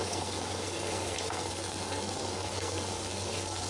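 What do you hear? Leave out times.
Onion and green-pepper masala sizzling in a large aluminium pot.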